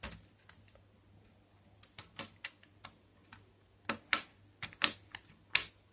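Bendable plastic back cover of a Wickedleak Wammy One smartphone being pressed and snapped back onto the phone: a series of sharp plastic clicks, loudest in a cluster about three and a half to five and a half seconds in.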